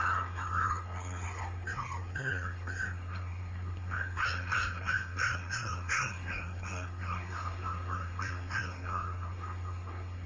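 A puppy whimpering and yipping through a laptop's speaker: many short, high cries in quick succession, thickest about four to seven seconds in and tailing off near the end, over a steady low hum.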